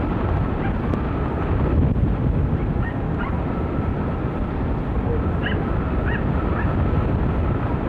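Wind rushing over the microphone of a camera on a hang glider in flight, a steady loud buffeting, with a few faint short high chirps or yelps over it.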